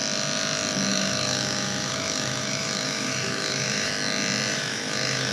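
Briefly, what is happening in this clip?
Corded electric dog-grooming clippers humming steadily as they shave through a dog's matted coat.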